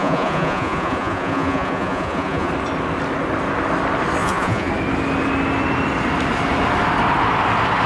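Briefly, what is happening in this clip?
Airbus A320-family airliner's jet engines with a steady low hum under a noisy rush.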